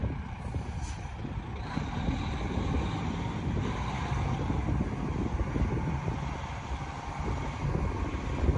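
2005 International 9400i semi tractor's diesel engine running steadily as the truck drives slowly, with a brief hiss of air about half a second in.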